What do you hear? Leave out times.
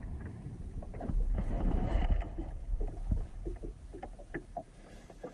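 Kayak paddling on calm water: the paddle dips and splashes, with short drips and small knocks.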